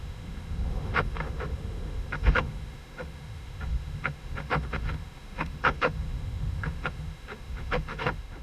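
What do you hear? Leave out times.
Irregular light clicks and ticks over a low rumble, picked up by a high-altitude balloon payload camera in flight: the payload and its camera mount creaking and knocking as it swings.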